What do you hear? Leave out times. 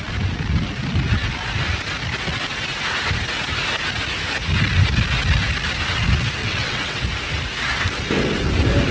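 Falcon 9 first stage's nine Merlin 1D engines heard from the ground during ascent: a continuous rumble with irregular low surges.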